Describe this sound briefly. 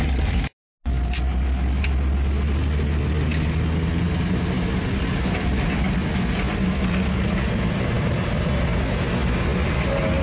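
Car engine and road noise heard from inside the cabin on a test drive, the engine note rising as the car accelerates.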